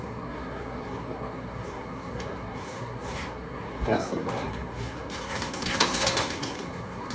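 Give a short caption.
Kitchen handling noises.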